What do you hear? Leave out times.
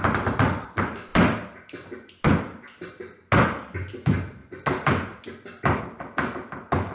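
Flamenco footwork (zapateado) of an escobilla: shoe heels and soles striking the floor. It opens with a fast run of strikes.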